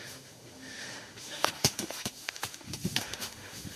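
A handful of sharp, irregular knocks and clicks, the loudest about two seconds in, over a faint background hum.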